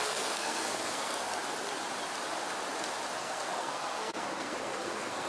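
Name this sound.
outdoor ambience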